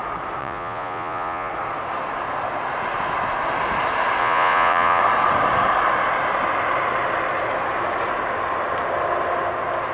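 A 2018 Chevrolet Corvette convertible with a 6.2-litre V8 driving past at low speed. Its running noise swells as it draws near, peaks about halfway through, then eases off as it moves away.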